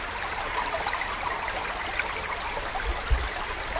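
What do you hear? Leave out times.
Steady running water, a continuous trickling stream.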